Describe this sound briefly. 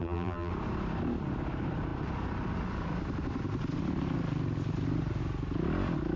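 Enduro dirt bike engine running under load on a rough trail, its revs rising and falling with the throttle and gear changes. A few short knocks come from the bike jolting over bumps.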